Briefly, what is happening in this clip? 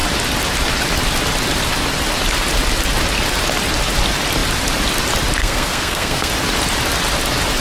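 Steady rain falling: an even hiss of rainfall with many small, scattered individual drop hits.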